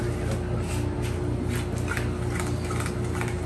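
Tarot cards being picked from the table and handled: a scatter of short, light clicks and flicks over a steady low hum.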